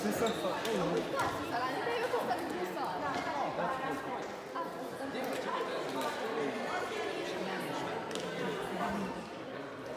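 Several people talking at once in a large sports hall, with a few short sharp knocks among the voices.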